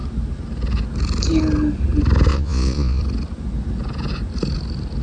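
Domestic cat purring, held close to the microphone: a faint, low rumble that rises and falls with its breathing.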